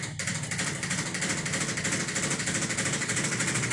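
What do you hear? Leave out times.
Sharp automatic washing machine's spin tub spinning at speed on the spin-dry cycle with a loud, fast rattling clatter over a low hum.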